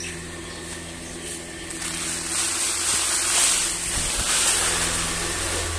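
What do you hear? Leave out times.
Electric pedestal fan running, its air rushing in a steady hiss over a low motor hum, while flaxseed is poured from a metal bowl into the draught: winnowing the chaff from the seed.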